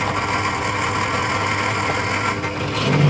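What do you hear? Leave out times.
Bench drill press running, its bit boring into a wooden workpiece.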